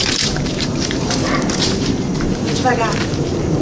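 Footsteps and rustling through debris-strewn ground, with a few sharp clicks and scrapes in the first second. A brief spoken fragment comes near the end.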